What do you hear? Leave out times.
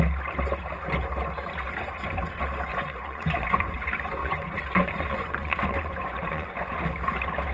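Water rushing, slapping and gurgling along the hull of a small Optimist sailing dinghy under way, with many small knocks and a steady low rumble of wind on the microphone.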